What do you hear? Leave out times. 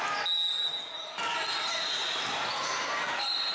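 Basketball game sound echoing in a gym: players and spectators talking, a basketball being dribbled on the hardwood floor, and a few short high sneaker squeaks.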